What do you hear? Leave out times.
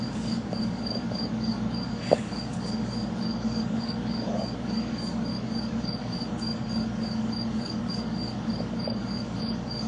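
Steady low hum of aquarium equipment, such as a filter or pump.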